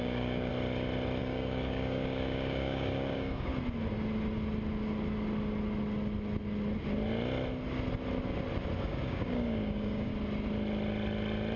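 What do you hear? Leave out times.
Stock exhaust of a 2012 Mercedes C63 AMG Coupe's V8, heard right at the rear bumper while the car cruises at highway speed: a steady drone whose pitch steps down and back up several times.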